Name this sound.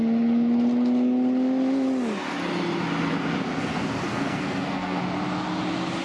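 car engine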